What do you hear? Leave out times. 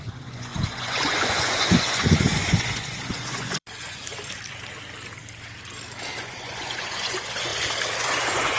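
Wind buffeting the phone microphone over the wash of small waves on a rocky shoreline.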